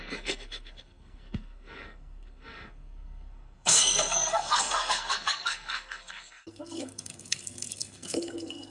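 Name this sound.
water tap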